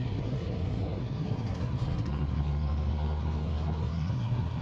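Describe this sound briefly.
A New Flyer Xcelsior XD60 articulated diesel bus heard from inside the cabin while under way.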